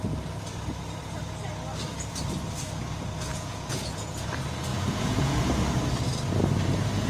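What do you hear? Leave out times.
Vehicle engine and road noise heard from inside the cabin.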